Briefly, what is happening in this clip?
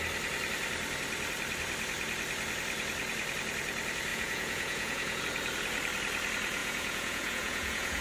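Band sawmill running and sawing a large mahogany log into boards: a steady, loud mechanical noise of the drive and blade with a high whine.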